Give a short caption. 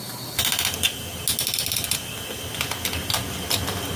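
Small metal screws and a screwdriver clicking and tapping against a steel worktable and a hard plastic housing during hand disassembly. The clicks come in short quick runs.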